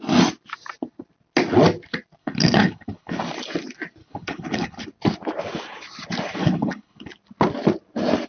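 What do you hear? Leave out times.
Cardboard shipping cases being handled on a table as a sealed case of trading card boxes is unpacked. Irregular scraping, crinkling and thuds of cardboard are heard as the inner cases are lifted out and set down.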